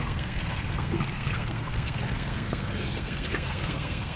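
Shallow seawater sloshing and trickling, a steady watery wash with small scattered splashes and a brief louder burst about three seconds in.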